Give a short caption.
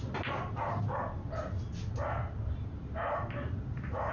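A dog barking repeatedly in short, separate barks.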